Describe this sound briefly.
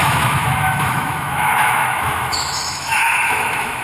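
Wallyball rally: a volleyball is struck by hands and plays off the walls of a racquetball court. There are about ten sharp hits, each echoing in the hard-walled room, with short sneaker squeaks on the hardwood floor between them.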